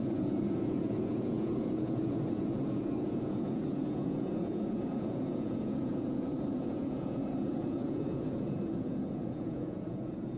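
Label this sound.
jet engine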